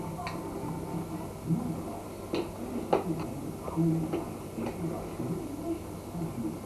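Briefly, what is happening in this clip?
Scattered light clicks and taps of a baby's spoon knocking against a food tub and the high-chair tray.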